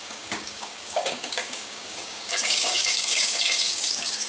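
Whole spices sizzling in hot ghee in a metal pot while a spoon stirs them: a few light clicks, then a loud, steady hiss of sizzling from about halfway in that stops just before the end.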